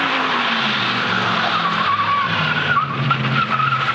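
Full-size Ford Bronco drifting, its engine running hard under load. From about one and a half seconds in, its tyres squeal with a wavering pitch.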